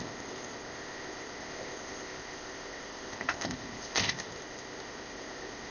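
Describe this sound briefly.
Pieces of corn on the cob being put into a pot of hot, steaming water, giving a few short knocks and splashes over a steady hiss.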